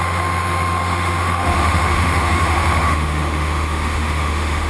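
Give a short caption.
Great Lakes 2T-1A-2 biplane's propeller and engine.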